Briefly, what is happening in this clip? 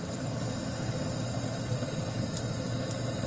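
Steady hiss of a cooking stove heating a kadai of water and rice, with a few faint ticks.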